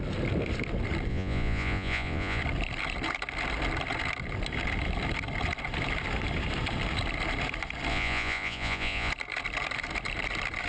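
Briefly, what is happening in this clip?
Downhill mountain bike rolling fast over a loose gravel trail, heard through a bike-mounted GoPro: steady wind rush and rumble on the microphone with constant crunching and rattling of tyres and bike over stones.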